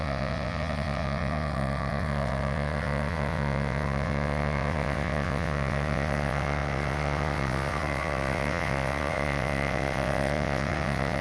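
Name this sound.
tractor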